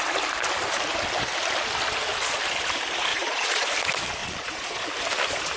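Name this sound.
stream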